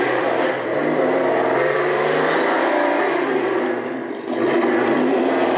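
Tamiya Toyota Tundra Highlift RC pickup truck driving, with a car-engine sound that revs up and down in pitch and dips briefly a little past the middle.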